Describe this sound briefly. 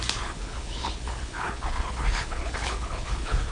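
A dog panting in short, irregular breaths, out of breath from tugging at a toy.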